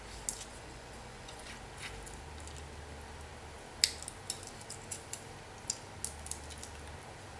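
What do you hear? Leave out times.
Snow crab shells being cracked and picked apart by hand: scattered sharp cracks and clicks.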